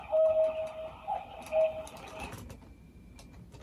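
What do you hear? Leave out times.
A Beyblade spinning top wobbling in a plastic stadium, making a rhythmic ringing, ticking whir, as it winds down.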